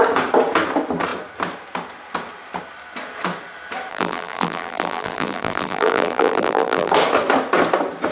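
Unitree Go2 robot dog's feet tapping and clattering on wooden stair treads as it struggles to climb, in irregular quick knocks that come in flurries: one just after the start and a busier one from about five and a half to seven and a half seconds in.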